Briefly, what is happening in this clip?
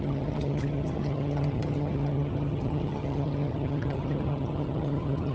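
Steady low rumble of wind and water around a small fishing boat, with a faint steady hum underneath and a few light ticks.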